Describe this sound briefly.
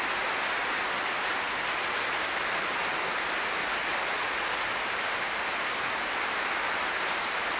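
A concert hall audience applauding.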